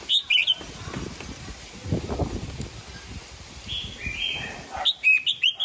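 Red-whiskered bulbul singing short, bright whistled phrases: a quick burst just after the start, a softer phrase about four seconds in, then a fast run of several notes near the end. A low rumble sounds between the phrases.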